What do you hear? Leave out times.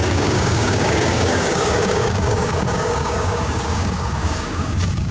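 Freight trains passing close by at speed, the wagons rumbling and clattering over the rails throughout.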